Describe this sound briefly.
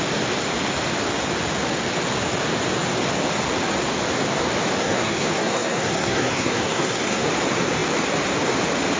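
Spring water gushing out of an opening at the foot of a rock face and rushing over stones: a steady, loud rush of water.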